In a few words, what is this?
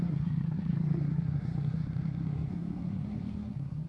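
vehicle engine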